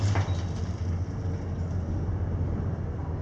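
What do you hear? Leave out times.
Demolition debris: broken masonry and concrete clattering and crashing down onto the pavement in a continuous shower of impacts.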